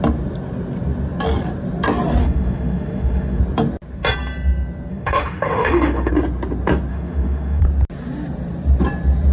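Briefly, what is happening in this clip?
Metal spoon stirring in an aluminium pot of dried hibiscus calyces and water, with repeated clinks, knocks and scrapes against the pot.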